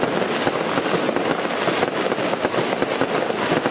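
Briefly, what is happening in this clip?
Daytime fireworks going off in an unbroken barrage: dense, continuous crackling of firecrackers and crackling stars, with a few louder bangs standing out.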